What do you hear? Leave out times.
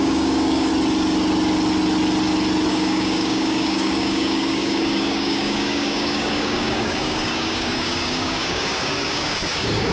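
Pickup truck engines running at full throttle on chassis dynamometers.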